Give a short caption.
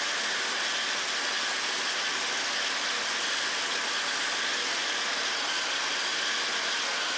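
John Deere 5320 tractor's diesel engine running steadily under load, driving a PTO-driven John Deere 270 disc mower whose spinning discs and cutterbar gears add a steady mechanical whir as it cuts grass hay.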